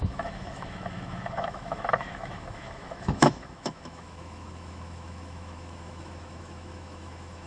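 Sharp knocks and thumps on a bass boat as a hooked bass is swung aboard, the loudest a pair about three seconds in. A low steady hum runs underneath. After that, only the steady hum and a faint steady whine remain.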